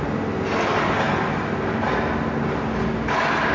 Antoniusschacht, Zürich, Schweiz - Tunnelbau S-Bahn
Menzi Muck, Totale
1987
9 May, 16:36